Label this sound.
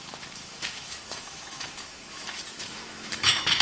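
dishes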